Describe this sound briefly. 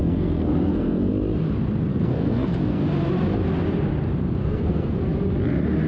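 Motocross dirt bike engine running hard as it is ridden, its pitch repeatedly rising and falling as the throttle is opened and closed.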